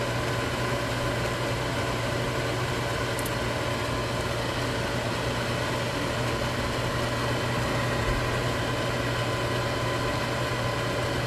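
IKEA microwave oven running with a steady low electrical hum.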